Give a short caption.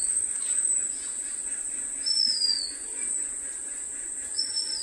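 Outdoor ambience: a steady, high-pitched insect whine.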